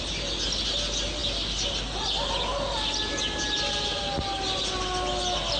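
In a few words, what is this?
birds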